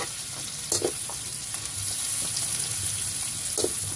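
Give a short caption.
Onion, garlic and pieces of meat sizzling in oil in a metal pan, with a metal spatula scraping and clacking against the pan in irregular strokes as it is stirred.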